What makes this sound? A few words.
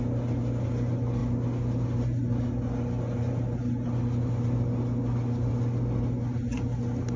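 clothes dryer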